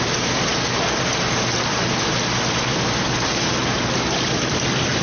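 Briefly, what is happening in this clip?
Steady rushing hiss of water in an indoor diving pool hall.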